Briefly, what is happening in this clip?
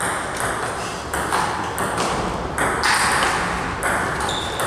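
Table tennis ball clicking off rubber paddles and the table in two quick rallies.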